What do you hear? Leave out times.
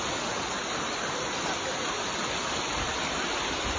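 Steady rush of creek water.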